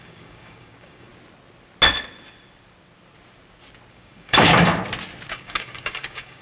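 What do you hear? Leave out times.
Two sharp metallic clanks with a short ringing tone.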